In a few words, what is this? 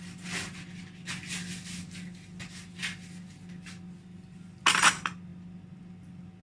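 water tap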